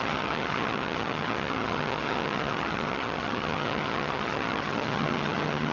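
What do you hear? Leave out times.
Heavy rain in a thunderstorm.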